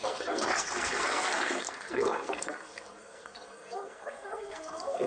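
Toilet flushing: a loud rush of water for about two and a half seconds, settling to a quieter steady flow. The bowl is draining freely now that a comb jammed in the drain has been pulled out.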